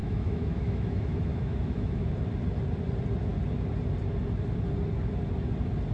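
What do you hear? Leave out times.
Cabin noise inside an Embraer E190 airliner in descent: a steady rumble of airflow and its GE CF34 turbofan engines, with a couple of steady hums.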